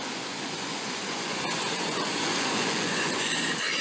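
Steady rush of ocean surf and wind, with a short louder burst of noise near the end.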